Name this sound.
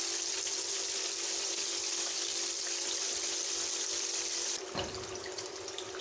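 frying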